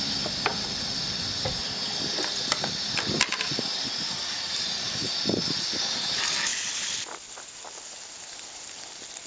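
Oil sizzling and crackling in a hot frying pan: a steady hiss with scattered pops and spits. The hiss falls away about seven seconds in, while the crackling goes on.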